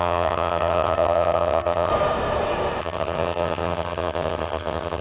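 Nagoya Municipal Subway N3000-series train running, heard from inside the car: steady wheel and running rumble with a traction-motor whine that slowly falls in pitch, swelling briefly about a second in.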